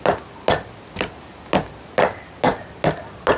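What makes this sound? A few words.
knocking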